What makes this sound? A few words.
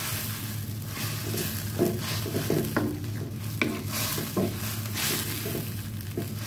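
stirring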